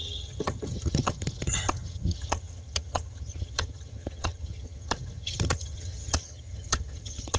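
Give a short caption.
A wooden stick knocking on the top of a rope-wrapped bamboo stake, driving it into the ground.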